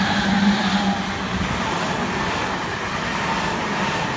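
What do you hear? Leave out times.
Meitetsu express train of 3500 series and 3300 series electric cars running past at speed, a loud rumble of wheels on rail with a steady humming tone.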